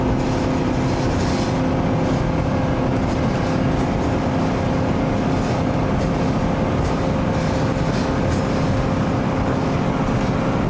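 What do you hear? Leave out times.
Steady road and engine noise heard inside the cabin of a moving vehicle on a highway.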